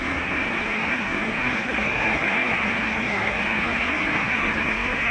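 A Moskva-2020 metro train approaching through the tunnel into the station: a steady rushing rumble with a hiss on top, growing slightly louder.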